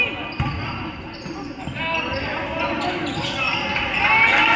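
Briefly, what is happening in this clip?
Game sound in a school gym: a basketball dribbling on the hardwood court amid voices from the players, benches and spectators. It gets louder in three stretches that start and stop abruptly.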